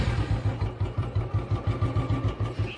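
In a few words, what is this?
motorcycle engine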